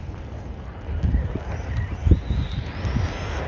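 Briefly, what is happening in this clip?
Arrma Outcast 6S electric RC monster truck being driven hard on gravel and wet tarmac: its brushless motor whines up and down as it accelerates and slows, with tyre noise.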